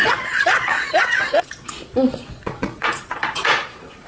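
A person laughing in short bursts with bending pitch, then a few breathy gasps near the end.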